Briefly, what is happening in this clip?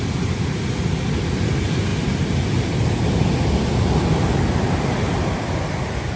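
Big post-storm surf breaking and washing up a sandy, rocky beach.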